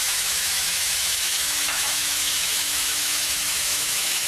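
Pieces of hake sizzling in hot oil in a frying pan, a steady hiss.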